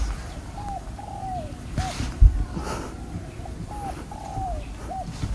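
A bird calling faintly in short rising-and-falling notes, about once a second, after a brief moment of dead silence at the start. A single low thump comes about two seconds in.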